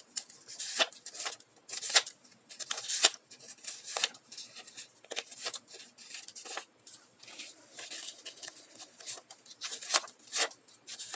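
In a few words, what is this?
sticker packet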